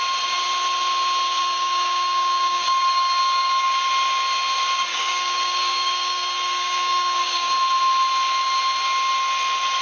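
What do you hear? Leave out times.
CNC router spindle running with a steady high-pitched whine as a 1/4-inch end mill roughs out a pocket in aspen, 0.100 inch deep at 150 inches per minute.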